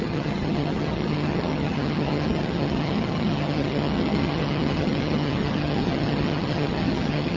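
CRH1E high-speed electric multiple unit running along a station platform: a steady noise of wheels on rail and running gear as the carriages pass.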